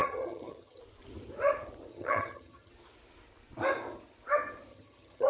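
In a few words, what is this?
dog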